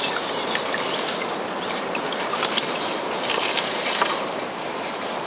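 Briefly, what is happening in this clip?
Water trickling and sloshing at a riverbank over a steady hiss, with a few small sharp splashes and ticks as a hooked fish is drawn into a landing net.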